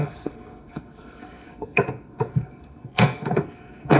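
Glass bottles being handled on a kitchen counter: a few separate sharp knocks and clinks, the two loudest about three and four seconds in.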